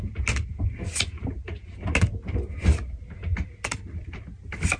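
Pokémon trading cards being handled and flipped through: a run of irregular light clicks and flicks as the cards are snapped and set down.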